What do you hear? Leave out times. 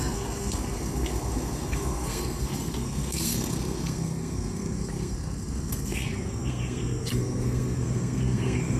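A spoon clinking against a plate a few separate times while eating, over a steady background with a faint high insect hum.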